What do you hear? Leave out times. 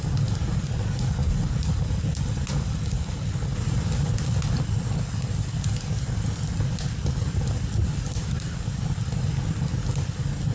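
Wood fire crackling, with sparse sharp pops scattered throughout over a steady low rumble.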